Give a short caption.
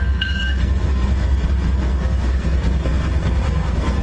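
Norfolk Southern diesel locomotive's air horn sounding a chord in three blasts.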